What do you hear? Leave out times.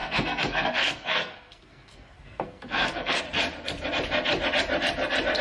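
A sharp wood chisel scraping old paint off a hardwood door panel, in runs of quick rasping strokes broken by a few brief pauses.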